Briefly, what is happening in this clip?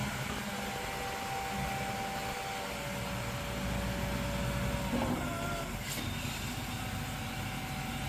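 Svetruck 1260-30 heavy forklift's diesel engine running with a steady low rumble, its revs rising in several stretches as the hydraulics work the forks and mast. During each stretch there is a steady whine from the hydraulic pump, its pitch stepping up and down.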